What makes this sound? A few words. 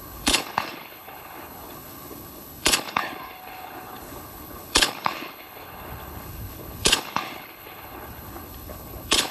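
rifle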